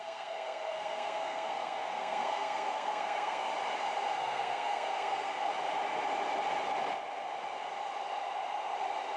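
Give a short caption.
JR East E231 series 500 subseries electric commuter train, its traction equipment newly renewed, passing at speed.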